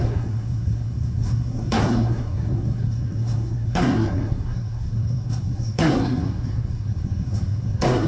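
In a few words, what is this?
pile hammer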